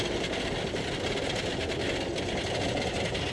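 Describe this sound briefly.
Wooden roller coaster train being hauled up the chain lift hill: a steady, loud mechanical clattering rattle of the lift chain and track.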